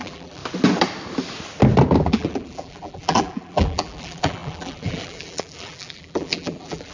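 Irregular clunks and thuds of someone climbing the steps into a John Deere tractor's cab and handling the cab door, with a few heavier thumps about two and four seconds in.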